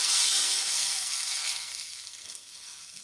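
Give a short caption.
Thin rice-flour and egg batter sizzling in a well-heated, oiled aluminium frying pan.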